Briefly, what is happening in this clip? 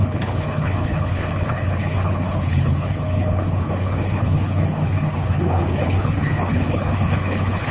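Fiat Kobelco EX355 crawler excavator's diesel engine running steadily as it works.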